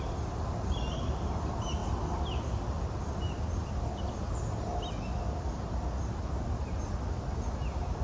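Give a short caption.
Birds chirping, with many short calls and quick pitch sweeps scattered throughout, over a low steady outdoor rumble.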